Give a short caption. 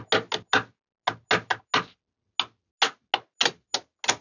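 Small magnetic balls clicking as slabs of them are snapped onto a magnetic-ball model. The clicks are sharp and irregular.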